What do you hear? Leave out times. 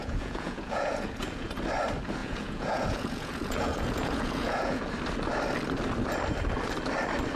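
Mountain bike ridden over rocky dirt singletrack: tyres crunching over loose stones, the bike rattling on rocks, with a rumble of wind and ground noise.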